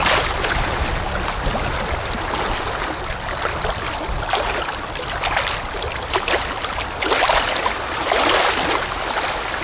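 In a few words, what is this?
lake waves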